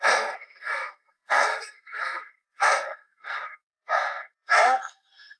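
A cyclist's fast, heavy breathing while pedalling, close to the microphone: quick breaths in and out, one roughly every half second.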